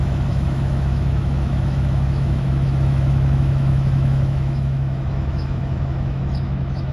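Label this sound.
engine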